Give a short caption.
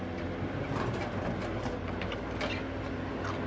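Cat 320D hydraulic excavator's diesel engine running steadily under working load, with a constant low drone. Sharp clanks and knocks come through it as it works.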